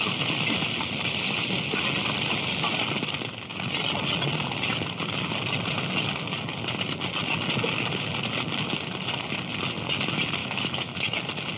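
Forest fire burning: a steady rushing noise with many small crackles throughout, on an early-1930s film soundtrack.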